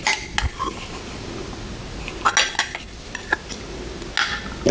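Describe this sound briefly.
Small plastic toy kitchen pieces (cups, pot and lid, spoons and spatulas) being picked up, set down and hung on a rail: scattered light plastic clicks, taps and clatters.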